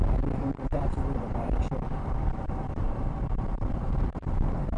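Heavy wind rumble on the microphone of a moving Royal Enfield Himalayan at highway speed, with its single-cylinder engine running underneath.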